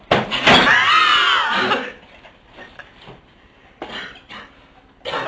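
A hardcover dictionary smacking a person's head twice in quick succession, followed at once by a loud yell of pain lasting about a second and a half. A few short groans follow near the end.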